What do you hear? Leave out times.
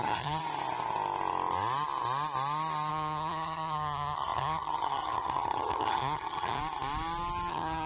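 Stihl MS 381 two-stroke chainsaw cutting through a large teak log, running continuously at high revs, its pitch repeatedly dipping and climbing back as it works through the cut.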